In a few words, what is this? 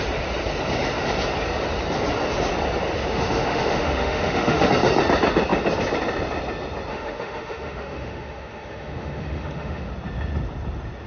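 passenger train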